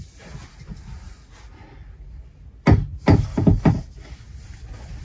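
A cluster of sharp knocks and clacks from a metal motorhome bunk ladder being lifted and moved, starting about two and a half seconds in.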